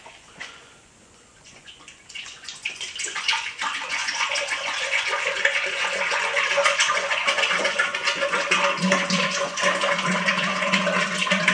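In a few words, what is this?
pouring liquid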